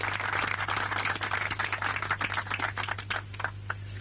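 A small group clapping, the applause thinning to a few scattered claps and dying out near the end.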